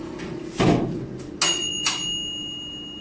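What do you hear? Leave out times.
Countertop electric oven being handled.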